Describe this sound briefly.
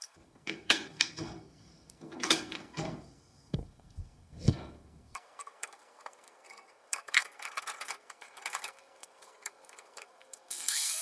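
Clicks, clinks and scrapes of metal parts being handled and fitted.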